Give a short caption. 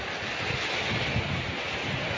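Heavy rain pouring onto a swimming pool's water and the paving around it, a steady hiss, with wind buffeting the microphone in low, uneven rumbles.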